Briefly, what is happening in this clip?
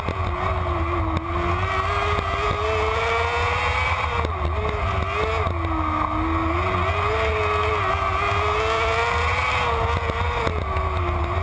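Winged sprint car's engine at racing speed, heard from on board.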